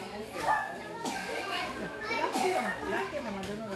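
Several people talking over one another, children's voices among them, with a few short sharp clicks in the chatter.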